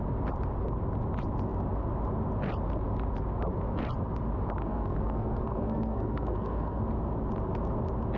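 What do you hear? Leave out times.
Car driving in the rain: a steady low rumble of road and engine, with scattered irregular ticks of raindrops striking the car.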